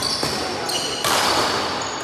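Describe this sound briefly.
Badminton doubles rally in a reverberant hall: rackets striking the shuttlecock again and again, each hit echoing, with short high squeaks of shoes on the wooden court floor.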